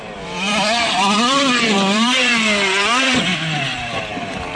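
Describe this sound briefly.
Two-stroke petrol engine of a 1/5-scale Losi MTXL radio-controlled monster truck, revving up and down over and over as it is driven hard across rough dirt.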